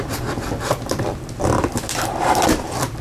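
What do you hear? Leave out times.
Long cardboard shipping box for a skateboard deck being handled and opened: irregular crinkling, tearing and rustling, with scattered sharp cracks.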